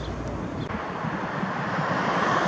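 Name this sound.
engine noise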